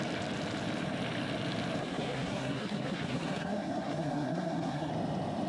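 Bacon and a burger frying in a pan on a two-burner Coleman propane camp stove: a steady sizzle of hot fat over the burner flame. The higher hiss drops away about three and a half seconds in.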